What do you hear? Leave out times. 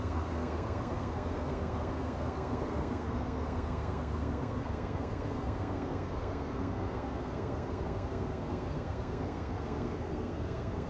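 Rubber-tyred Montreal Metro Azur (MPM-10) train heard from inside the car, running through the tunnel with a steady rolling rumble and motor hum.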